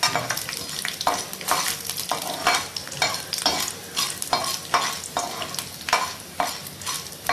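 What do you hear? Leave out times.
Hot oil sizzling in a non-stick kadai as dried red chillies and urad dal fry for a tempering, with a spatula stirring and scraping through them, giving frequent short clicks against the pan.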